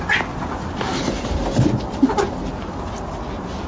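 A cat making a few short calls: one high and short, then two lower ones.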